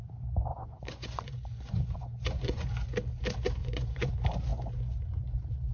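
A boa constrictor and the live rat in its coils shifting on wood-chip bedding: a run of quick scratchy clicks and rustles starting about half a second in, with a few short squeaky notes in the middle.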